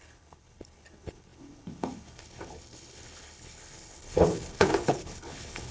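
Cumin seeds dropped into hot oil in a non-stick kadai, with a faint sizzle that builds from about halfway through as the seeds begin to temper. A few sharp knocks come about four and a half seconds in as the pan is gripped by its handles and swirled.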